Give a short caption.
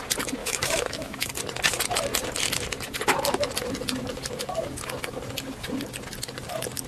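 Close-miked chewing and wet mouth clicks of a person eating spiced macaroni: a fast, irregular run of small clicks and smacks.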